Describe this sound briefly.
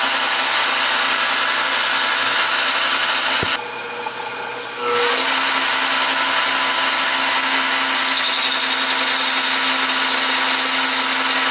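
Metal lathe running under power, its tool cutting along a turning metal bar with a steady hum and hiss of cutting.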